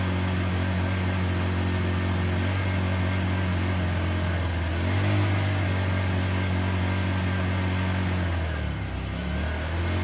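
Honda EU1000i inverter generator's small single-cylinder four-stroke engine running on propane through a conversion kit, with Eco Throttle off, running steadily and judged to be running well. Its engine speed rises briefly about halfway through, dips near the end and then recovers.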